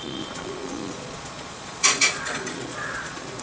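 Pigeons cooing over and over in the background. About two seconds in comes a sharp metallic clink twice, as the rear brake rod's steel adjuster nut and the rear brake lever are handled and taken off.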